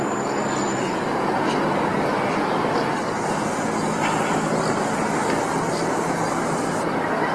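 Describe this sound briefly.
Steady outdoor city ambience: a continuous hum of distant road traffic, even in level, with a few faint short chirps.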